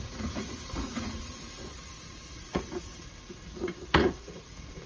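Chopped onions sizzling in a stainless steel pot while a spoon stirs them, scraping and knocking against the pot. About four seconds in, a sharp clatter, the loudest sound, as the spoon is set down on the stainless steel counter.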